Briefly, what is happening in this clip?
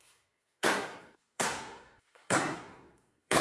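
Bearded axe chopping wood on a stump chopping block: a few scattered knocks.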